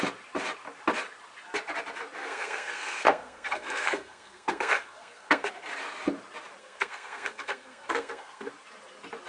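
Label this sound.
snow shovel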